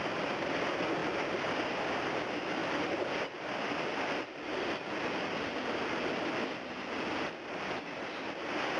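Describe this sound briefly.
Steady rushing rumble of a freight train's autorack cars rolling past, steel wheels running on the rails, with a few brief dips in the noise scattered through it.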